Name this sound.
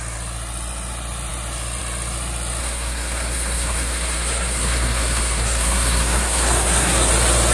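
tractor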